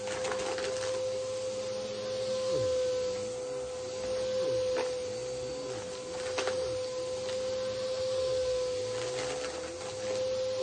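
Aeroswift vacuum cleaner running with a steady motor whine, with scattered sharp crunches and crackles as it sucks up dry debris.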